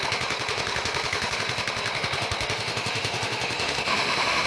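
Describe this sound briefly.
Old stationary diesel engine running steadily with a fast, even beat, driving the sawmill through a flat belt and line shaft.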